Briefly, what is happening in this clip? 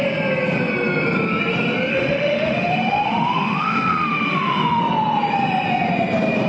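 A siren wailing.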